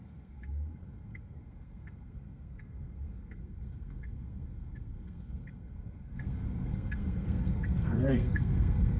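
Tesla Model 3 turn-signal indicator ticking steadily, about once every three-quarters of a second, inside the cabin. Low road and tyre noise grows louder from about six seconds in as the car pulls away into the turn.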